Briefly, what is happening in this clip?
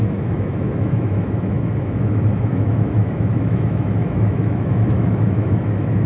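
Steady low drone of a moving car heard from inside its cabin: engine and tyre noise at cruising speed, with a few faint ticks.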